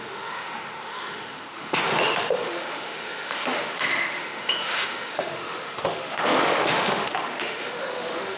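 Glass bottles clinking and knocking against each other and on a stainless-steel table as they are set down and moved: a quick series of clinks with short ringing pings, starting about two seconds in and stopping near the end.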